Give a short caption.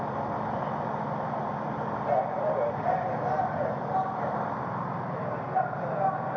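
A steady din of many indistinct voices over running vehicles, none of it clear enough to make out words, picked up on a police body-worn camera.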